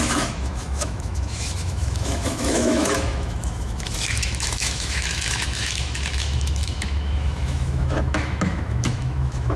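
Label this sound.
masking tape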